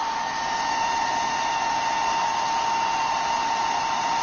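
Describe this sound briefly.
Handheld hair dryer running steadily, blowing air, with a constant whine over the rush of air; it shifts slightly in tone as it is moved and gets a little louder later on.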